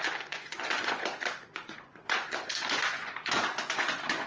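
Plastic puzzle pouch crinkling and crackling as hands open it, a quick irregular run of crisp rustles.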